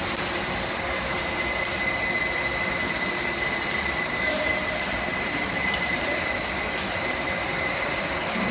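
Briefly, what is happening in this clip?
Automatic top and cylindrical labeling machine running: conveyor and rotary table moving plastic tubs, a steady mechanical hum with a steady high whine and a few light clicks.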